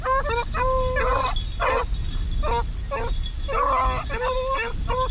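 A pack of beagles baying on a rabbit's trail: many short, overlapping bawls, several dogs giving tongue at once, repeating throughout.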